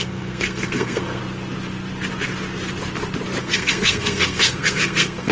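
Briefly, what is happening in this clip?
Bristle brush scrubbing and dabbing oil paint onto a hard MDF board.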